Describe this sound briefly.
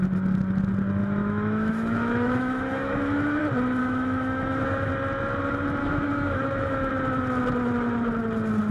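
Suzuki GSX-R 1000 K2's inline-four engine heard from on board at track speed, its pitch rising and falling several times as the throttle opens and closes through the corners.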